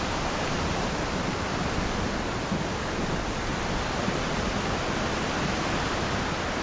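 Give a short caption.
Small ocean waves breaking and washing up the sand, a steady surf hiss, with a low rumble of wind on the microphone.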